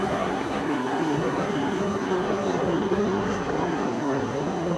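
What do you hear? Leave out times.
Electric city tram running along street rails and passing close by.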